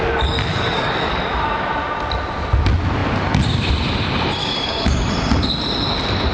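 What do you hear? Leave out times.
Basketballs bouncing on a hardwood gym floor during play, with short high sneaker squeaks, in a large echoing sports hall.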